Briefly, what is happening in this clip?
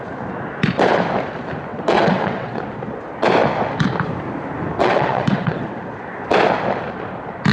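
Hot Shot "Eternity" 500-gram multi-shot fireworks cake firing shot after shot.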